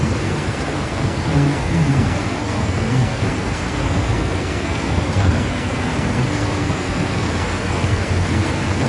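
Steady rain falling, an even hiss of rainfall on the surfaces around.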